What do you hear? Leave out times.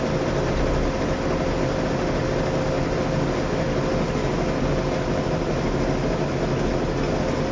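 Motorboat engine running steadily, a constant drone with a thin, steady whine through it.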